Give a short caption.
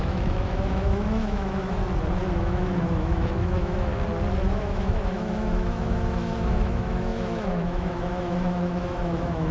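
Quadcopter drone's electric motors and propellers humming steadily, picked up by the drone's own onboard camera, the pitch wavering gently up and down as it adjusts its flight. Wind rumbles on the microphone underneath.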